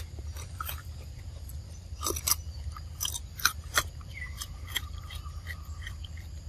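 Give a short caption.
Macaque biting and chewing crunchy green fruit close up: irregular crunches and clicks of chewing.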